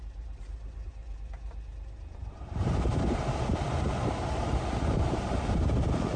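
Heater blower fan of a 1994 Honda Acty mini truck switching on about three seconds in, pushing air out of the dash vents as a loud, uneven rush that buffets the microphone, with a low steady hum underneath.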